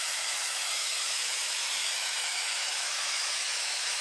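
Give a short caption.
Heavy super stock pulling tractor's turbocharged diesel engine at full power, pulling the sled. It is a loud, steady roar with a high whistle held over it.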